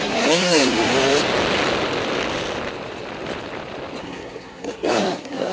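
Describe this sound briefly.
Dirt bike engine heard close from the bike itself, revving up and dropping back again and again as the rider accelerates, shifts and rolls off, with wind rushing over the microphone.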